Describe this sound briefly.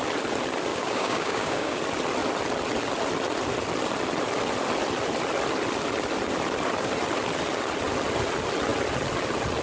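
Heavy rain falling steadily on an umbrella held overhead and on the surrounding fields and trees.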